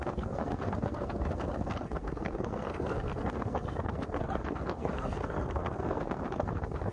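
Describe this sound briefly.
Steady wind buffeting the microphone on a small boat under way, mixed with the rush and slap of water along the hull.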